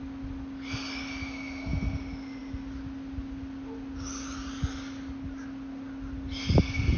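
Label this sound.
breathing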